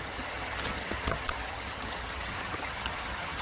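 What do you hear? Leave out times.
Nylon cot tent being pitched: sharp clicks as the fly is fastened to the poles.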